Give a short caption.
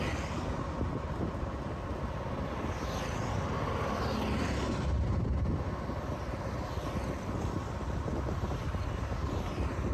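Steady road and traffic noise from a moving vehicle.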